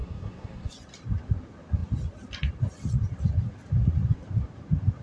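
Hands handling a crocheted yarn mat, smoothing and pressing it flat on a table: irregular soft low bumps with a few brief rustles.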